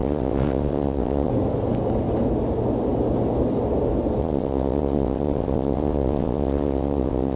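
Steady low rumbling noise that begins to fade out near the end.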